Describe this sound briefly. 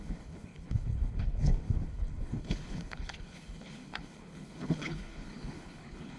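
Baitcasting reel spool whirring as the jig is cast, its thin whine falling in pitch as the spool slows.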